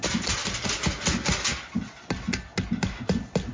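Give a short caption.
Knife blade tapping on the hard, crisp roasted skin of a whole lechon pig: a quick run of sharp clicky taps.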